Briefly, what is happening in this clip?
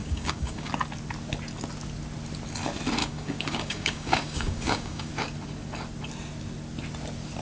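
Someone biting into and chewing crisp, flaky mini chocolate croissants made from puff pastry (frozen pie sheets). Irregular crunches and crackles of the pastry come throughout.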